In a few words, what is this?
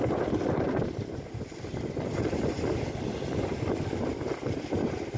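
wind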